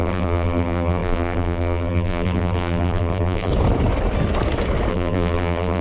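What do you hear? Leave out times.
Riding noise from a mountain bike on a rough trail: a steady low rumble of wind on the microphone, with tyre noise and frequent small knocks and rattles from the bike.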